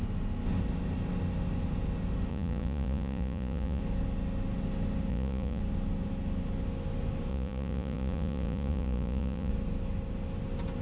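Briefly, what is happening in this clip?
Volvo EC220 excavator's diesel engine running steadily under hydraulic load, heard inside the cab while the boom swings a suspended pipe.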